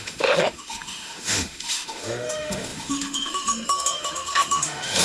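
Goats bleating twice, with a bell ringing in the flock and a few short sharp knocks.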